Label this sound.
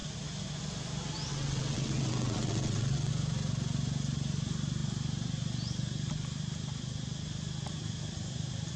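vehicle engine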